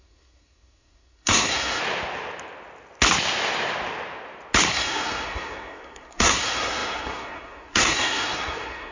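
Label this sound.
rifle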